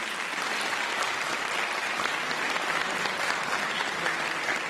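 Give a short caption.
Audience applauding.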